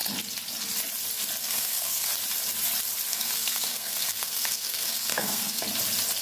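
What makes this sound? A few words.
frying onions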